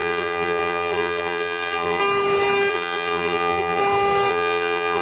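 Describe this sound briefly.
A 6090 desktop CNC router's spindle running at high speed with a steady high whine, its bit carving into a slab, with a rough cutting noise underneath.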